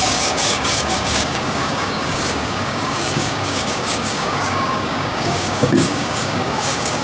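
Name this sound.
cloth rubbing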